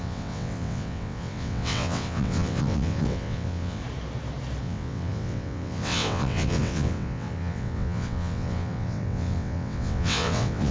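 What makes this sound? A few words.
punching bag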